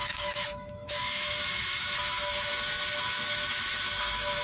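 Small electric motor running a Lego Technic crane's plastic gear train with a steady whir. It stops briefly a little under a second in, after two sharp clicks, then starts again and runs on.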